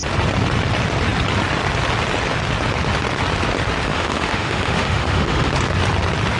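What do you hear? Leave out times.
Night insects keep up a steady high-pitched chorus.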